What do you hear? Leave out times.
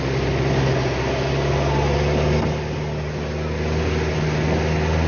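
Ferry boat's engine running at speed with a steady low drone, over the rush of water and spray along the hull.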